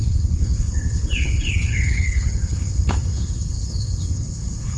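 Outdoor insect drone, a steady high buzz, over a low rumble. About a second in a bird gives a few short falling calls, and a single sharp click comes about three seconds in.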